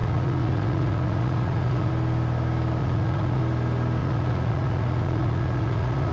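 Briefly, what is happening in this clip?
Cessna 172's piston engine and propeller droning steadily in flight, heard from inside the cockpit, with an even, unchanging pitch.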